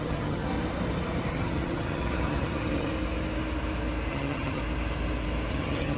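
Excavator's diesel engine running steadily, a low rumble; a steady hum joins it and it grows a little louder about one and a half seconds in.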